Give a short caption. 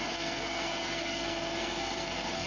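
Kubota rice combine harvester's diesel engine running steadily as the tracked machine struggles and fails to climb a steep, muddy bank.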